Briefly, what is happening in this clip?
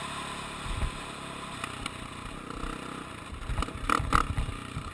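Off-road vehicle engine running under load.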